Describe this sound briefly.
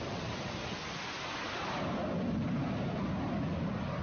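F/A-18 Super Hornet jet engines running on an aircraft carrier flight deck: a loud, steady rushing noise.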